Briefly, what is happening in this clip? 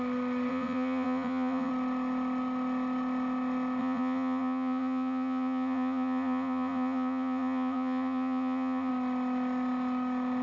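Bixler foam RC airplane's electric pusher motor and propeller running at a steady cruise throttle: a constant buzzing hum picked up by the onboard camera.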